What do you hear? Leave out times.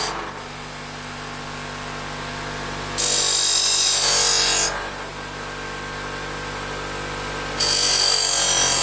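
Electric bench grinder running with a knife blade pressed against its spinning wheel: a harsh grinding noise over the motor's steady hum, in several stretches, dropping back to mostly hum in between.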